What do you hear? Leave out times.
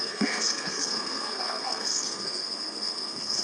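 Insects chirring.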